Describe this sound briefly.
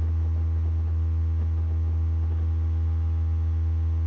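Steady electrical mains hum, a low drone with a stack of evenly spaced overtones, with two faint clicks late on.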